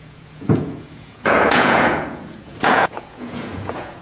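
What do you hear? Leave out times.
A rubber mallet knocking the rails and legs of a wooden bench frame together during assembly: three sharp knocks and several duller thuds, with handling noise from the timber in between.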